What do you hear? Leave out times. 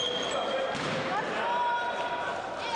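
Basketball game in a large indoor sports hall: a ball bouncing on the court, many short high squeaks of players' shoes on the floor, and indistinct shouting voices, all echoing in the hall.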